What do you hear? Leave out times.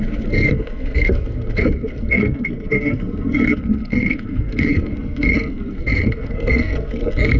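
Muffled underwater sound of a diver scraping barnacles off a fishing boat's hull.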